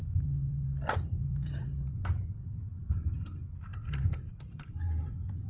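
Scattered metal clicks and light knocks as a hex key and scooter parts are handled while a pedal scooter is taken apart, with one sharp click about a second in and a quick run of clicks near the end.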